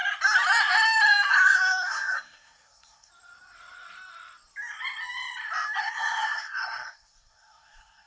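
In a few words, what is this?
rooster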